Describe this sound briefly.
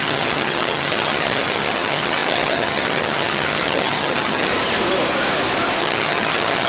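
Steady rushing water of an exhibit waterfall pouring into the tank.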